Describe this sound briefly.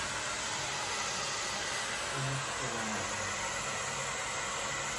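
Handheld hair dryer blowing steadily.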